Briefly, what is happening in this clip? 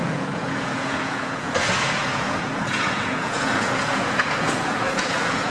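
Ice hockey play on a rink: a steady hiss of skate blades scraping and carving the ice, with scattered sharp clicks of sticks and puck.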